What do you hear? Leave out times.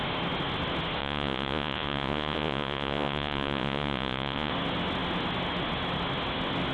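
Blade 180 QX quadcopter's small electric motors and propellers running steadily in flight, a loud even rush with a faint steady hum, heard through the onboard camera's microphone along with wind.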